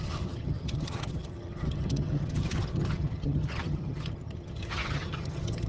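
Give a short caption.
BMX bike ridden in a flatland front-wheel trick run on asphalt: tyres rolling and scuffing, with irregular clicks, taps and scrapes from the bike and the rider's feet, over a low steady hum.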